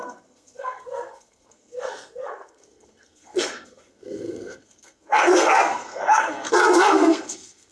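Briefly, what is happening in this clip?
Dogs barking: a few short barks, some in pairs.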